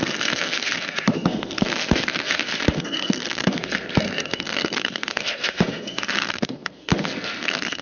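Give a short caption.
Nico 'New York' consumer fireworks battery firing continuously: rapid shots and bursts over a dense crackle.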